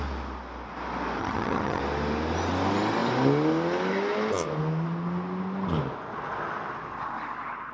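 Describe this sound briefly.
Volkswagen Golf R Mk7.5's turbocharged four-cylinder engine, on its standard exhaust, revving. The note starts low, climbs steadily in pitch, holds higher for a moment.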